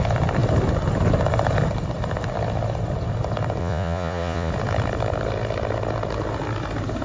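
Mil Mi-8 helicopter lifting off and climbing away: its twin turbine engines run at takeoff power under a steady, rapid chop of the main rotor.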